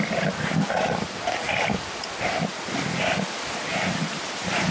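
Lions growling while feeding on a wildebeest carcass: a run of short, low growls, about two or three a second.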